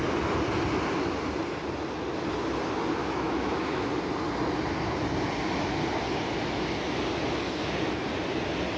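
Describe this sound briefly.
Ocean surf breaking and washing up a sandy beach: a steady rushing noise with a low rumble underneath.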